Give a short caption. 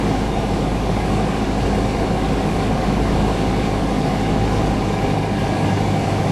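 Cessna 172's piston engine and propeller running with a steady drone in cruise and approach.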